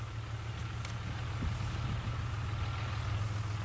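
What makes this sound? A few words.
car engine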